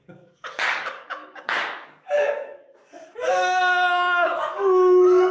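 A man's voice: a couple of short breathy bursts, then two long, loud held notes of a wordless sung or shouted call, the second purer in tone.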